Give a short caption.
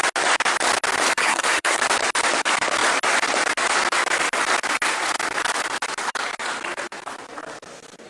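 A large crowd applauding.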